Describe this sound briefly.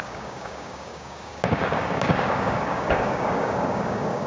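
Aerial fireworks shells bursting.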